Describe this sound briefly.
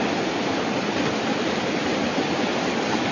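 A steady rushing noise with no pitch, in the manner of running water, continues unchanged throughout. Over it come a few sharp knocks as gear and feet are moved about on the wooden pole floor.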